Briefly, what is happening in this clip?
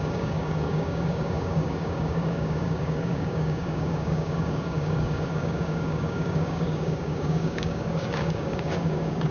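Propane gas forge running with a steady hum.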